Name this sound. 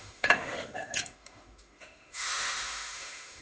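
sizzling oil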